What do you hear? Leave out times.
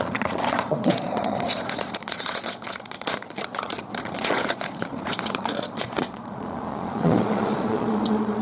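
Foil trading-card pack crinkling in the hands and being torn open.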